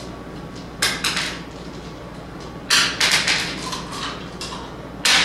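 Paper crinkling and rustling in three short bursts of rapid crackles, like bills being scooped up and crumpled by hand.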